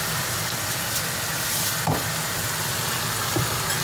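Onions and eggplant frying in palm oil in a wok, a steady sizzle, with one sharp knock about halfway through and a fainter tick near the end.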